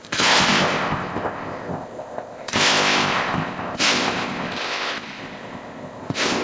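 Fireworks firing from the launch site: four loud bangs a second or two apart, plus a weaker one between the third and fourth. Each bang trails off in a fading hiss.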